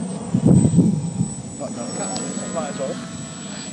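Brief muffled voice about a second in, then the faint whine of a radio-controlled flying wing's electric motor and propeller as it flies past.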